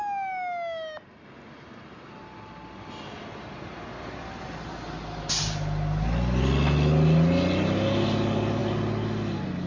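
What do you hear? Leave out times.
Fire engine responding with its siren going: falling siren sweeps grow louder as it approaches.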